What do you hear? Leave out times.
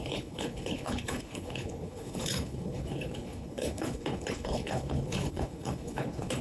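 Wire whisk stirring chocolate cupcake batter in a ceramic bowl: faint, irregular clicks and scrapes as the whisk knocks against the bowl.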